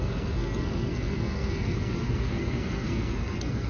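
Sydney Trains H-set (OSCAR) electric multiple unit at the platform, giving a steady low rumble with a faint even hum.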